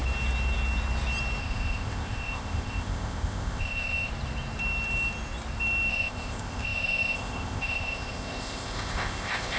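Railroad grade-crossing warning bell ringing in even, high-pitched pulses, with a short break about two and a half seconds in, over a low steady rumble.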